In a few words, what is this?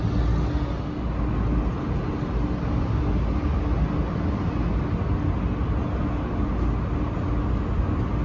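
road traffic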